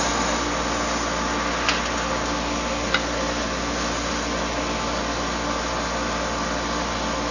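Steady mechanical room hum with a constant low drone and even tones. Two faint clicks come about two and a half and nearly three seconds in.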